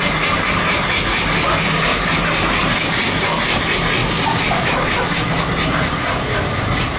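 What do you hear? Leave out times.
Adult pitbulls panting softly as they sniff at small puppies, over a steady low hum.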